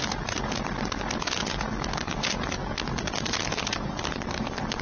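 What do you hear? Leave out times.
Steady drone of an aircraft's engine in flight, with a low hum under it and frequent crackling bumps from wind buffeting the microphone.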